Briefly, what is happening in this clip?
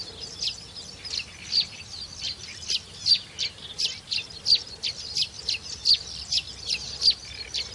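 Birds chirping.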